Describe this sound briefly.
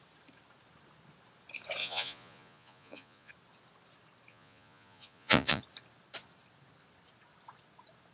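Fingers pressing and working loose potting soil into a small plastic nursery pot.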